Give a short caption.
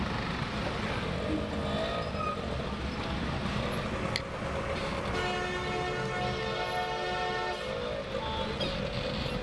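Busy road traffic heard from inside a moving car.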